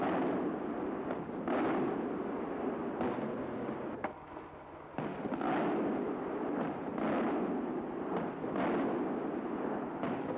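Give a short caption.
Aerial firework shells bursting in quick, overlapping succession, a near-continuous run of bangs.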